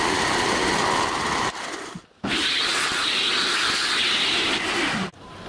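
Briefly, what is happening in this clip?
Compressed air blown over a freshly milled cast iron cylinder block to clear the chips.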